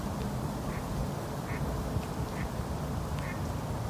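A duck on the water quacking, short calls repeated at an even pace of about one a second, over a steady low background rumble.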